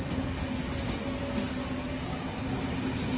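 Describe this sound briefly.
Trenitalia double-deck regional electric train pulling out of the platform and passing close by: steady motor hum over wheel rumble.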